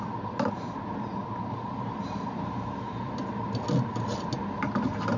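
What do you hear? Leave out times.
Kitchen handling sounds: scattered sharp clinks and knocks of a ceramic juicer and bowl and a stainless steel tray being moved and set down, with the soft rubbing of hands patting salmon with paper towels and dredging it in cornstarch. A steady faint tone hums underneath.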